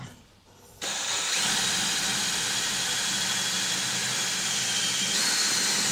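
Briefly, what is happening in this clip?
DeWalt XR cordless drill running under load, boring holes through the sheet-steel seam of a 1976 Toyota Celica's body in two long runs.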